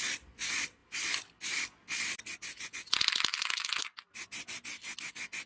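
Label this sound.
spray can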